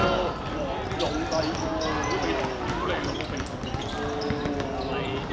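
Players' voices calling out across an outdoor court, with short knocks of a ball being kicked or bounced.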